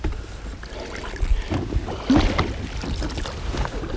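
An oar paddling in shallow water beside an inflatable boat: soft splashes and drips, with a few light knocks. A low rumble runs underneath.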